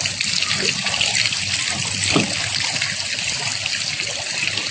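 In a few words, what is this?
water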